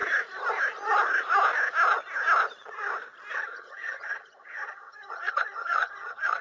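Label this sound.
frog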